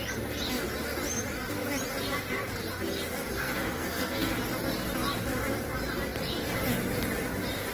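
Continuous buzzing of mandaçaia (Melipona mandacaia) stingless bee drones flying close around a queen on the ground, drawn by her scent to mate with her. The hum wavers in pitch and level as the bees pass nearer and farther.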